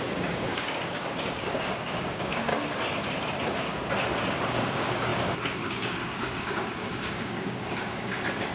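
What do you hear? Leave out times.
Heavy hailstorm with rain: a dense, steady clatter of many hailstones striking the house, window glass and street, heard from indoors behind the window.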